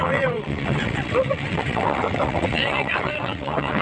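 Engine and road noise of a small open auto truck in motion, a steady din under men's voices and laughter.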